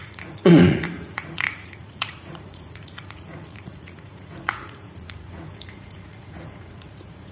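Bear cuscus eating a piece of fruit, with scattered small clicks and knocks of chewing and handling. One short, loud sound drops sharply in pitch about half a second in. A steady high cricket trill runs underneath.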